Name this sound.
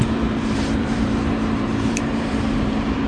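trolling motor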